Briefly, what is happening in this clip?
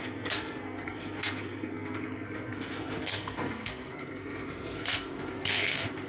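Gas cutting torch working on a motorcycle's metal: about eight short, sharp hissing blasts.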